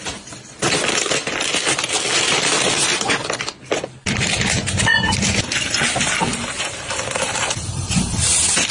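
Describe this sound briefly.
Home kitchen cooking sounds: pans, lids and utensils clinking and knocking, with a long stretch of steady hissing while noodles cook in broth in a wok on a gas stove.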